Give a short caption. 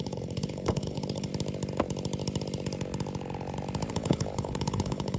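Stihl 661 two-stroke chainsaw with a 36-inch bar cutting the face notch into the base of a large pine, running steadily under load.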